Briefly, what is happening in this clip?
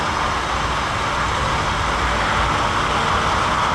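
Steady background rumble and hiss of outdoor ambient noise, even throughout, with no distinct knocks or clicks.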